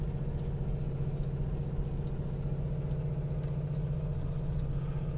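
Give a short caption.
Semi-truck's diesel engine droning steadily under load, heard from inside the cab.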